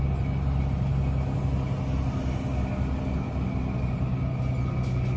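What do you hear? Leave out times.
Heavy truck's diesel engine running steadily, heard from inside the cab: a constant low drone with road noise over it.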